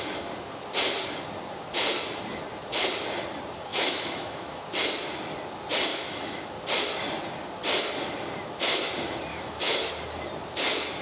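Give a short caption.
Kapalabhati breathing.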